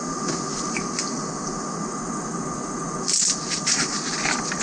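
Pages of a glossy magazine being handled and turned: one short paper swish about three seconds in, then a few lighter crinkles near the end.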